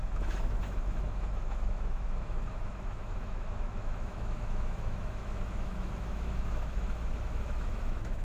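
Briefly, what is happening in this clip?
Mitsubishi Fuso 220 PS truck's diesel engine running steadily under way, heard from inside the cab as a deep drone.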